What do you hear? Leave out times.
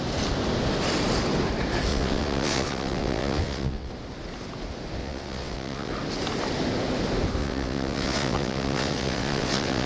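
Wind buffeting the camera microphone with a low rumble, mixed with the irregular rustle and crunch of footsteps through dry fallen leaves.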